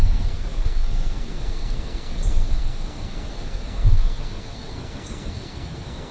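Low, gusting rumble of wind buffeting the microphone, over a steady high-pitched trill of insects.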